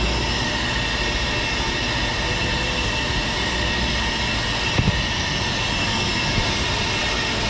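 Brake lathe running with a brake rotor spinning while both cutting bits feed across its faces, shaving about two thousandths off each side in a rough cut to true a rotor with runout. A steady machining noise with a few high ringing tones, and a brief knock about five seconds in.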